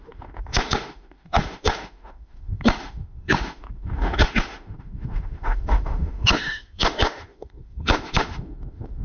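Walther PDP SF pistol fired in quick pairs, about eight double taps with two shots a fraction of a second apart, one pair every second or so as the shooter moves between targets. A brief ring trails one shot about six seconds in.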